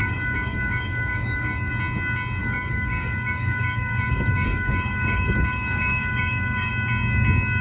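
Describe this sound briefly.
Railroad grade-crossing warning bells ringing steadily.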